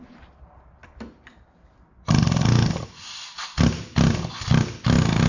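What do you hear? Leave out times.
Pneumatic impact wrench hammering a nut onto the shaft of an Eaton 13-speed transmission's auxiliary section.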